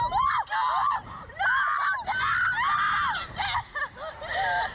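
A young woman screaming in a run of high-pitched screams, one after another with short breaks between them. These are thrill screams from being flung about on a slingshot ride.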